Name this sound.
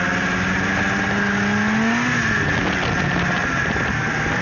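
snowmobile engine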